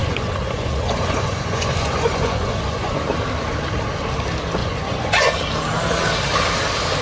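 Cuttlefish dropping into a pot of sauce, then a wooden ladle stirring them in a metal pot over a steady low rumble, with one brief clatter about five seconds in.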